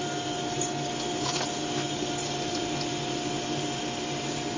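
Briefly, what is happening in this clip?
Small electric gear motors of a DragonTail robot driving across carpet, a steady whir with a constant mid-pitched whine and a few faint clicks.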